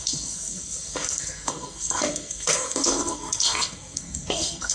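A spoon scraping and clinking as fried garlic cloves in oil are spooned into a clay pot of cooked moringa leaves and dal: a scattered string of short clicks and wet scrapes, about eight in all.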